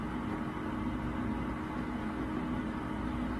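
Steady low machine-like hum with a constant low rumble and faint hiss, the background noise of a room with something running.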